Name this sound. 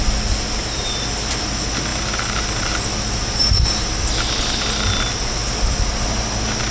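insect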